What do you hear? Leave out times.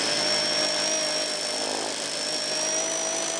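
Single-rotor drone's motor and propeller whining, heard from the camera it carries, the pitch gliding up and down as the throttle changes, over a rush of air noise.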